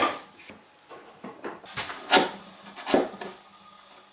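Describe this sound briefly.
Knocks and scrapes of a heavy wooden board being shifted and set against a workbench.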